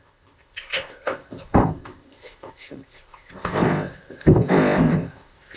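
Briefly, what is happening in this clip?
Handling noise from tools and parts being worked on.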